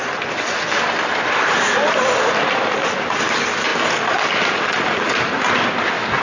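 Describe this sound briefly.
Ice hockey play on a rink: skates scraping on the ice and many sharp clacks and knocks of sticks and puck, with voices calling out.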